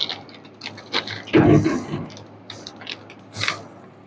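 Plastic sweet packet crinkling and crackling in the hands in short irregular bursts, with one louder bump about one and a half seconds in.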